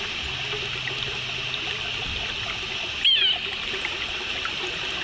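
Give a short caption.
Birds calling in bare winter trees.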